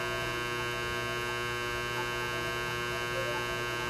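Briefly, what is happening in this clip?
Steady electrical mains hum with a buzzy edge, holding at an even level throughout.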